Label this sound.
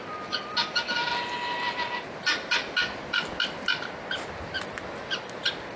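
fowl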